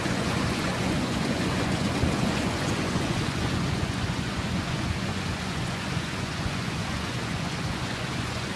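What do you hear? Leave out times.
Shallow seawater washing and streaming across a flooded street and over rocks, a steady rushing hiss: coastal flooding from a very high tide overtopping onto the road.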